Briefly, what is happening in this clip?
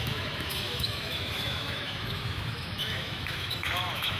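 Basketball court sounds in a gym: sneakers squeaking on the hardwood, the ball bouncing and players' voices.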